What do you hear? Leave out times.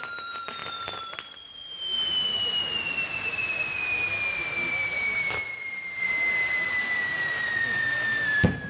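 Firework castillo burning.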